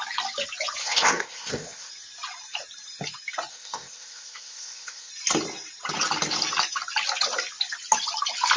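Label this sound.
water splashing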